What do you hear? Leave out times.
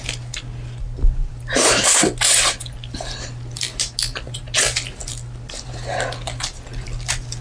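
A person eating a seafood boil close to the microphone.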